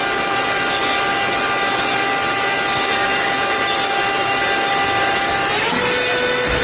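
Parts-feeder bowl and chute of a CNC lathe auto-loader running, with aluminium pulley blanks rattling and sliding along over a steady machine hum. A thin whine drops to a lower pitch about five and a half seconds in, with a sharp click at that moment and a knock about a second later.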